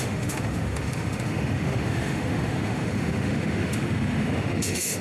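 Steady low rumble of street background noise, with a few faint clicks and a brief crisp rustle near the end.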